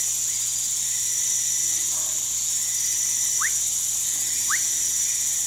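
Two short rising whistles of a woodcock frog (whistling frog, Leptodactylus fuscus), a little over a second apart, over a steady high-pitched insect chorus.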